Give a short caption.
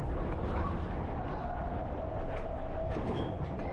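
Matterhorn Bobsleds roller-coaster sled running along its tubular steel track: a loud, steady rumble and rattle of the wheels, with frequent sharp clacks.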